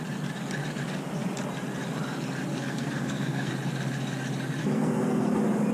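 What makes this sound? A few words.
mechanical hum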